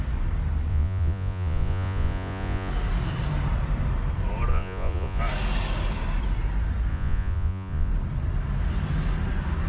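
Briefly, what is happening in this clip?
Road noise of a car driving in city traffic, heard from inside the car: a steady low engine and tyre hum.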